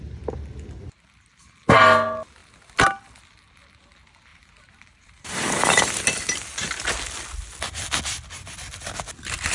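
A single loud ringing metallic clang about one and a half seconds in, then a short click. After a pause, aluminium foil crinkles and rustles with dense small crackles as a foil-wrapped lamb leg is lifted from the tandoor pit and unwrapped.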